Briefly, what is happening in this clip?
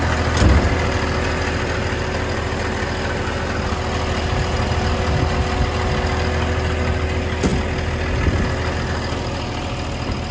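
Doosan DX225LC-3 excavator's six-cylinder diesel engine idling steadily, with a few short knocks.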